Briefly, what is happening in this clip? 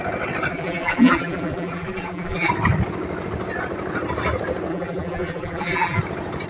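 Small stationary engine driving a drum concrete mixer, running steadily with an even hum throughout, with a few knocks and indistinct voices over it.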